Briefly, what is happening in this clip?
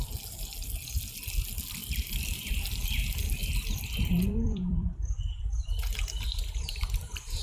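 Beaten egg mixture being poured into a large frying pan of potatoes, a steady wet pouring and splashing.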